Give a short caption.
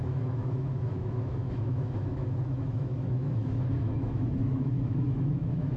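Steady low hum and rumble inside a passenger train's sleeping car.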